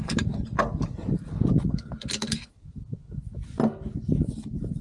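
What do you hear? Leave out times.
CQ-A M4-type carbine being field-stripped by hand: several sharp metallic clicks and clacks as the bolt carrier group and charging handle come out and steel parts are handled and laid on a wooden bench, over a low rumble.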